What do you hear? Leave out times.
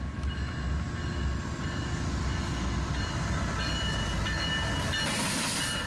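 Union Pacific freight train led by a GE ES44AC and two EMD SD70M diesel locomotives approaching and passing close by: a deep steady diesel rumble.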